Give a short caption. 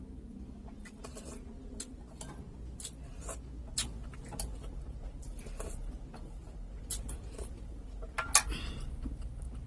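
Close-miked eating sounds: wet mouth clicks and smacks from chewing, scattered sharp ticks, and occasional clinks of a metal spoon against a glass bowl, with a couple of short louder bursts.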